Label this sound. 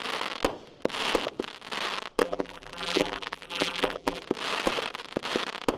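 firework cake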